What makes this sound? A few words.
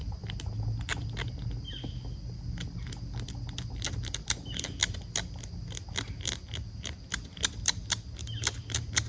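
hand clicking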